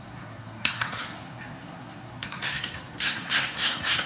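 Socket wrench ratchet being worked on a small bolt: a couple of short clicking strokes about half a second in, then a quick run of strokes, about three a second, in the second half.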